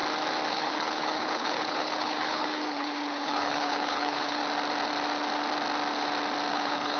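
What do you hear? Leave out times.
Hyper Pro Racer's engine running hard, heard from on board.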